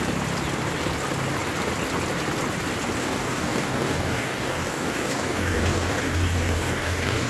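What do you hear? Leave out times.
Heavy rain falling steadily onto brown floodwater.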